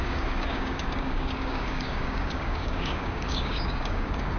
Walking along the river, Pedestrian, Traffic Sound, A lot of people riding bicycles through
Binaural recordings, ( Proposal to turn up the volume )
Zoom H4n+ Soundman OKM II
Zhongshan District, Taipei City, Taiwan, 16 February 2014